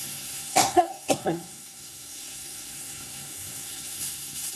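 A person coughs in a short run about a second in, over the steady sizzle of fresh coriander leaves frying in a small pan on a gas burner.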